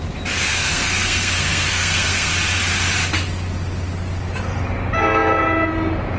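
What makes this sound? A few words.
train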